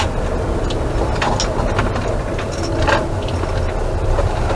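Camper van engine running low as the van pulls off the road, heard from inside the cab, with scattered light clicks and rattles at irregular moments.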